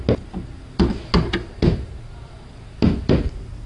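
Plastic toy horse figure stepped across a hard floor: sharp knocks, mostly in pairs like hoofbeats, with a pause of about a second after the middle.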